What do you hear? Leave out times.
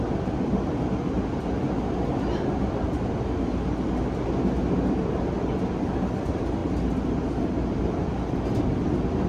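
Steady low rumble inside a moving MBTA Orange Line subway car: wheels running on the rails and the car's running gear, even in level throughout.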